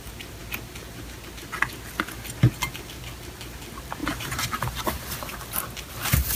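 Rabbit chewing lettuce and cucumber: faint, irregular crunches and clicks, busier in the second half, with a louder crunch near the end.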